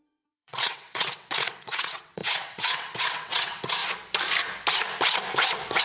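Repeated scraping strokes of a tool working wet paint on a painting surface, about three strokes a second, starting about a second in.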